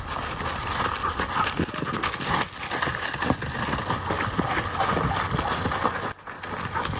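Footsteps and a husky's paws crunching and shuffling through dry fallen leaves, with many small crackles. The sound briefly cuts out about six and a half seconds in.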